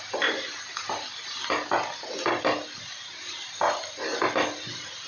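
Wooden spatula scraping and knocking against a nonstick frying pan as chopped onion, carrot and green chilli are stir-fried over a high flame, in irregular strokes about twice a second, over a faint sizzle.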